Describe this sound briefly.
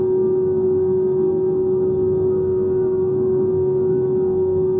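Loud, steady drone holding one pitch, with fainter higher tones and a rumbling hiss beneath, unchanging throughout.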